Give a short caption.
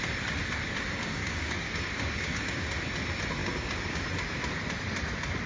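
Lineshaft machinery running.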